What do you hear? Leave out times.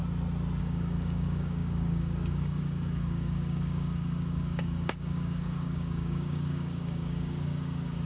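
A steady low mechanical hum, like an idling engine, runs under a twig fire burning around a tin, with a few sharp crackling pops from the burning wood.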